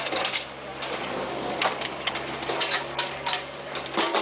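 A mini excavator's engine running steadily under irregular scraping and clinking of a shovel working through broken ground, with a quick cluster of knocks about four seconds in.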